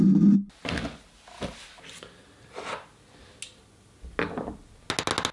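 A loud hum cuts off about half a second in. It is followed by scattered knocks and taps of hard 3D-printed plastic parts being handled and fitted together, and a rapid run of clicks near the end as the hub is pressed into the tyre.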